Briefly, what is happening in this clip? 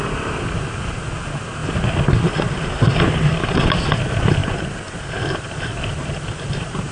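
Kymco Downtown 300i scooter's single-cylinder engine running while riding in traffic, with wind rushing over the microphone.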